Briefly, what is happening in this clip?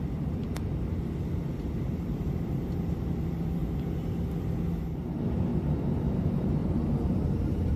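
Airbus A321-200's turbofan engines heard from inside the cabin over the wing: a steady low rumble while taxiing.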